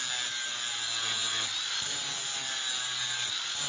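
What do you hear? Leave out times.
Electric angle grinder grinding a machete blade made from leaf-spring steel.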